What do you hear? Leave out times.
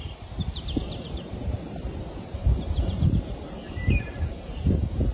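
Birds chirping outdoors, a few short high calls, over a loud, irregular low rumbling noise.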